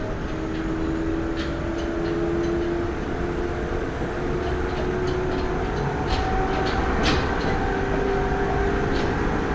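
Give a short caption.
Nagoya Municipal Subway 3000 series electric train running between stations. The whine of its armature-chopper traction control and motors comes through as several steady tones that drift slowly in pitch, over a constant rumble of wheels on rail with scattered clicks, some in small clusters.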